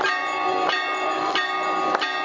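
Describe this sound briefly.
Brass temple bells rung fast and without a break during an evening aarti.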